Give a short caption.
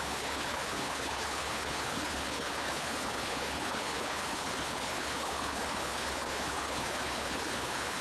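Steady rushing of water cascading over rocks in a mountain stream.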